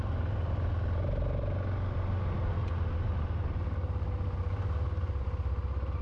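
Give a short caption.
BMW F 650 GS Dakar's single-cylinder engine running steadily as the bike rides along a dirt track.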